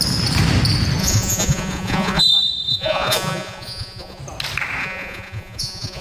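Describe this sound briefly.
Basketball game on a hardwood gym floor: sneakers squeaking and the ball bouncing as players run the court, in a large echoing hall.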